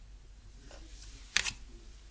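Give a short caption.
Baseball cards being flipped through by hand, the thin card stock sliding and clicking as each card is moved from the front of the stack to the back.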